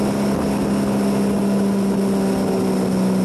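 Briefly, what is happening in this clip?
Towboat engine running steadily at towing speed, with the rush of water and wind.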